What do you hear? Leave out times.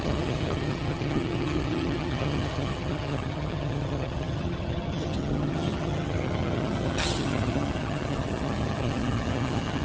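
Heavy diesel engines of a Kobelco SK380XD excavator and a dump truck running steadily while the excavator loads sand into the truck.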